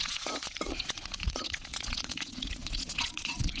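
Whole cumin seeds, dried red chillies and bay leaves crackling in hot mustard oil in an aluminium kadai, with a metal spatula scraping and clinking against the pan as the spices are stirred: the tempering of whole spices in oil.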